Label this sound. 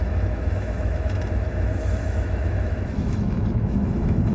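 vehicle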